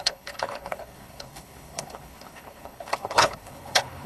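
Plastic cable connectors being pressed and pulled off the back of a car head unit, with cables and the wiring loom being handled. A scatter of sharp clicks and rattles, the loudest a little over three seconds in.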